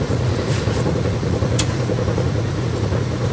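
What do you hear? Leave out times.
A steady low hum, with a few faint short clicks scattered through it.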